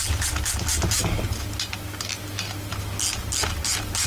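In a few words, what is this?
ratchet wrench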